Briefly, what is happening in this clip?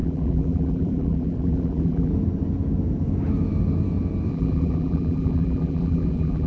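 Cabin noise of a Boeing 737-300 climbing after takeoff: the steady low rumble of its CFM56 engines and the rush of air, heard from a seat over the wing.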